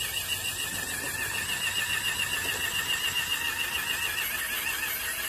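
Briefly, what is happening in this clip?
High-pitched whine of the small electric motor and gearing of a converted Bruder RC tractor working a sweeper brush, the pitch drifting up and down as it drives, over a faint low hum.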